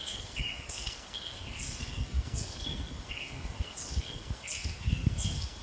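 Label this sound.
bird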